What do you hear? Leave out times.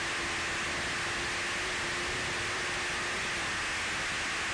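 Kawasaki Ninja ZX-12R's inline-four engine running at speed under heavy wind rush on the microphone.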